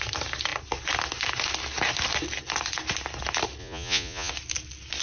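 Foil packaging crinkling and crackling as it is handled and crumpled in the hand, in quick, irregular bursts of crackle.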